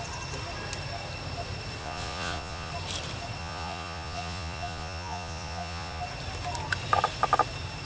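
Outdoor ambience: a steady high insect drone over a low rumble, with a faint short call repeated evenly a couple of times a second. Near the end comes a quick run of four short squeaks.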